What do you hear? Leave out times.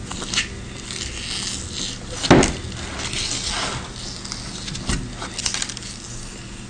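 Clear slime loaded with jelly cubes, bingsu beads and charms being mixed by hand in a plastic tub, making many small irregular clicks and crackles.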